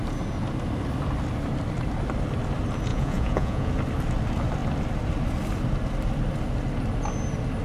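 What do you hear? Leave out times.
Car driving slowly, heard from inside the cabin: a steady low rumble of engine and tyres.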